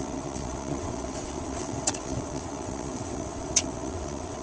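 2018 Ford Explorer idling, a steady low rumble heard inside the cabin, with two short sharp clicks along the way.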